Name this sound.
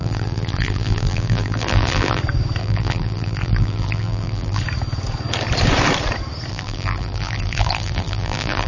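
water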